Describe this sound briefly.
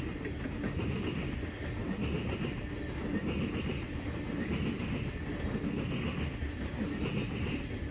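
Railroad tank cars of a freight train rolling past close by.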